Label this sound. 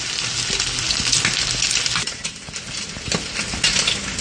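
frying pan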